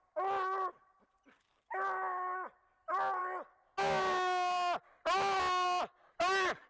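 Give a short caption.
Coonhound barking treed.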